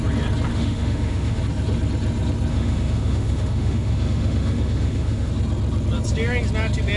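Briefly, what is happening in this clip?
Turbocharged 351 Windsor V8 of a 1995 Ford Mustang heard from inside the cabin while driving.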